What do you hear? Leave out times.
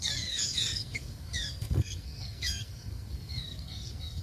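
White-eyes calling at the nest.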